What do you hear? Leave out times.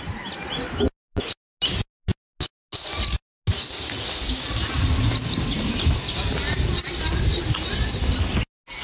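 Small birds chirping over gusty wind rumble on the microphone.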